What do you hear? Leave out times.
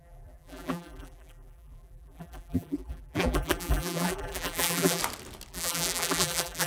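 A cat clawing and wrestling with a cardboard box and a blue cat scratcher pad.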